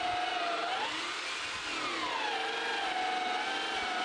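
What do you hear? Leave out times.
Electric drill boring into wood.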